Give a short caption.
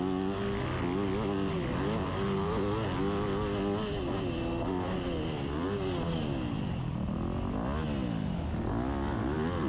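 Motocross dirt bike engine heard on board while riding.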